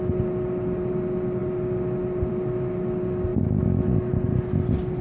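Cooling fan of a powered-on Tektronix TDS 744A oscilloscope running with its cover off: a steady hum with a constant tone. A cluster of low bumps and rustles comes about three and a half seconds in.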